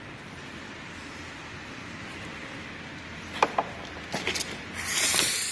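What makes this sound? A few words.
spray bottle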